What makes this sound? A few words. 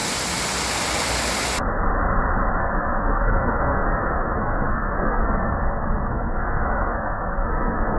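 water cannon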